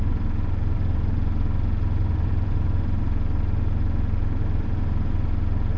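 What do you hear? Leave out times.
Hino Poncho minibus's four-cylinder diesel engine heard from inside the cabin, idling steadily while stopped.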